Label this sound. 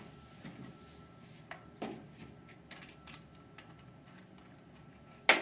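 screwdriver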